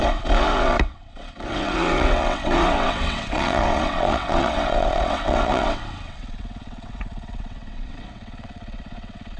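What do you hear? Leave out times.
Yamaha WR450F four-stroke single-cylinder enduro bike engine on a dirt trail, rising and falling with the throttle.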